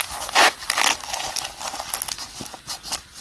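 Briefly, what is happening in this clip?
Hand-handling noises.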